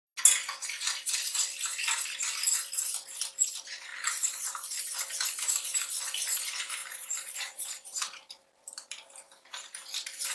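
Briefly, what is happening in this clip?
Wire whisk beating cocoa, flour and starch into milk in a stainless steel pot: the metal wires rattle and scrape against the pot in quick strokes, with two brief pauses.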